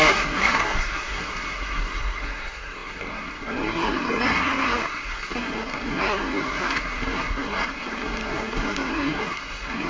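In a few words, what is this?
dirt bike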